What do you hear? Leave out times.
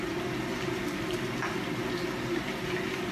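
Steady rushing of a commercial kitchen's exhaust hood fan, with a few faint clicks as flour and water are mixed into a slurry.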